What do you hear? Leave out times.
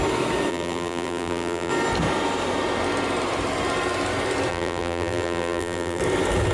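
Miele Scout RX2 robot vacuum cleaner running, a steady whirring hiss from its suction fan and brushes.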